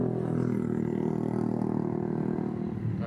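Motorcycle and motor-scooter engines running along the road, a steady engine hum with one scooter coming close near the end.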